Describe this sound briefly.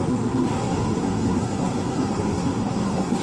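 Steady background hum and hiss like a fan or air conditioner.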